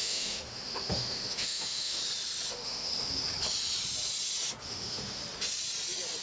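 W.G. Bagnall 0-6-2 tank locomotive moving slowly with its cylinder drain cocks open. Loud steam hiss swells and eases in turn with the piston strokes, about once a second.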